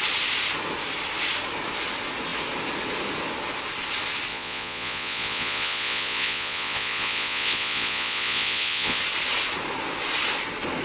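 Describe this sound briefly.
Oxy-fuel cutting torch hissing steadily.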